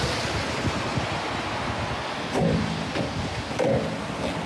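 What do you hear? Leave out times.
Skateboard wheels rolling over brick paving.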